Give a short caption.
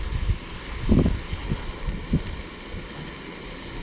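Wind blowing across the microphone over a steady rushing hiss.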